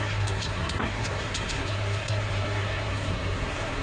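Close-miked eating sounds of a tomato slice being put in the mouth and chewed: small wet clicks and smacks, with one sharper smack about a second in, over a steady low hum.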